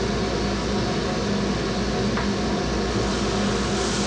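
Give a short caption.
Large homemade disc sander running steadily, its motor humming under a loud rushing noise as a small wooden drawer is pressed against the sanding disc to take off bandsaw marks and glue lines. The hiss of the sanding grows brighter at times as the wood bears on the disc.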